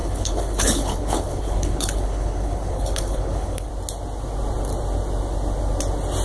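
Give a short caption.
Scattered small clicks and crinkles of hands handling small parts, adhesive tape and plastic packaging on a workbench, over a steady low hum.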